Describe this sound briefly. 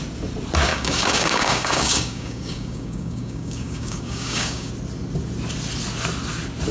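Hands working pizza dough on a floured wooden tabletop.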